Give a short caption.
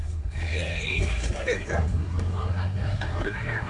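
Steady low drone of a school bus engine heard inside the cabin.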